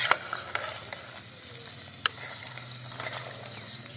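Steel ladle stirring beef korma in a metal pot: a few sharp clinks against the pot, loudest near the start and once about two seconds in, with faint scraping between, over a steady low hum.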